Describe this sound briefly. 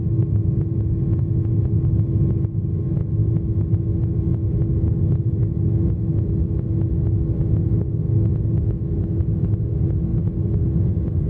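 Boeing 737-800's CFM56-7B turbofan engines at takeoff thrust, heard inside the cabin during the takeoff roll: a steady loud rumble with a steady fan hum over it as the jet accelerates down the runway.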